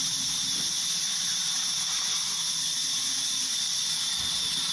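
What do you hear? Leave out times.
Large vertical band saw running, its blade giving a steady high-pitched squealing whine, with a few faint knocks of wood being handled on the saw table.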